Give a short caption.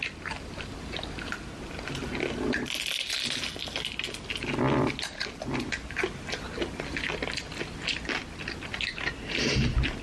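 Two people biting into and chewing fried taquitos close to the microphone, with many sharp crunches and mouth sounds.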